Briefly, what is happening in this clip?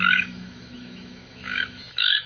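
Toco toucan calling.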